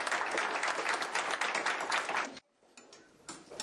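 A small roomful of people clapping, a dense run of hand claps that cuts off abruptly about two and a half seconds in. After that, faint room sound with a few scattered clicks.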